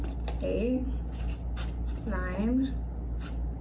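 Permanent marker scratching in short strokes on a foam cup as numbers are written around its rim. A woman's voice speaks two short words between the strokes.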